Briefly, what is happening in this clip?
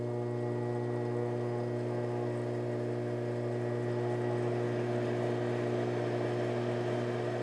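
Treadmill DC motor on a homemade lathe, run through a DC speed controller, running with a steady multi-tone electrical hum.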